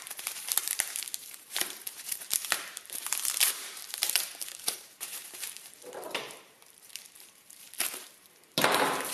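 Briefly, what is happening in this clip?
Pink plastic bubble wrap crinkling and rustling as it is handled, peeled open and pulled apart, with a sticker label being torn off.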